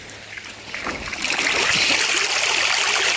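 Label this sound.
water splashing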